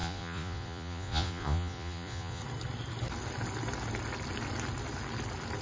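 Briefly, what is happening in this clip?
Mushrooms and broth simmering and sizzling in a frying pan, a steady bubbling hiss, with a few short knocks of a spatula against the pan as the food is stirred.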